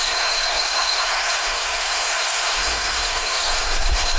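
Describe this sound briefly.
Cordless drill running steadily with a mixing attachment, stirring epoxy resin in a plastic cup, with a steady high motor whine.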